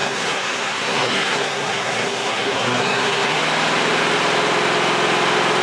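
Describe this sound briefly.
Chevy 350 small-block V8 running, heard from the exhaust end. It is blipped up and down a few times.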